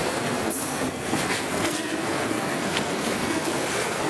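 A freight train of empty auto-rack cars rolling past at close range: a loud, steady rumble of steel wheels on rail, with a wheel knock now and then.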